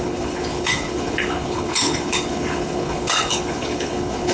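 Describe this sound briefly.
Metal spoon clinking against a glass mixing bowl of marinated pork as the shallots are scooped out.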